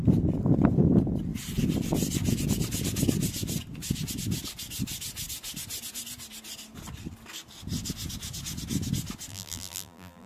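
Sandpaper rubbed back and forth over the worn rubber sole of a throwing shoe in quick, rasping strokes, roughening and cleaning the surface before it is glued. A low rumble comes first, the sanding starts about one and a half seconds in with a brief pause near four seconds, and it stops shortly before the end.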